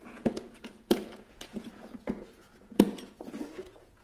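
Black plastic air filter box being handled and fitted together: a series of irregular plastic knocks and clicks, the loudest about three seconds in.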